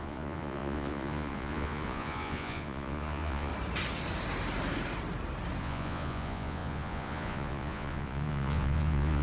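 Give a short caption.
Steady road traffic noise.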